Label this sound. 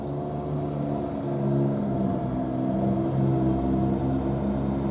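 vehicle engine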